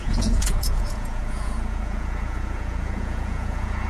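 Renault Trafic's 1.6 dCi four-cylinder diesel engine being started: a brief crank and catch about half a second in, then settling into a steady low idle.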